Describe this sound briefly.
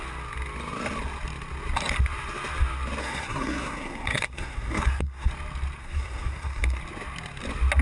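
Dirt bike engine running as it is ridden over a rough, rocky trail, heard close up from the bike itself, with a heavy low rumble throughout and scattered sharp knocks as the bike jolts over bumps.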